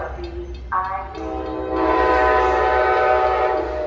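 Approaching locomotive's multi-note air horn sounding a sequence of blasts: a short blast about a second in, then a long steady blast that stops near the end.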